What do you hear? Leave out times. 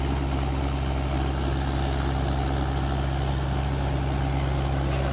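Two Mahindra diesel tractor engines, an older 475 DI and a Yuvo 475, running hard at steady revs under full pulling load in a tractor tug-of-war.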